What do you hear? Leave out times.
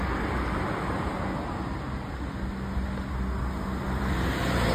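Road traffic on newly repaved asphalt.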